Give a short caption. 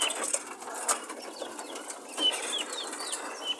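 Quails in a wire-floored cage shuffling and fluttering their wings.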